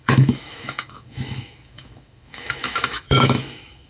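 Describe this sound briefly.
Light clicks and small metallic taps from screws, a screwdriver and an aluminium leg bracket being handled against a circuit board.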